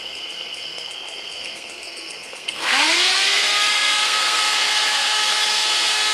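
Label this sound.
radiator fan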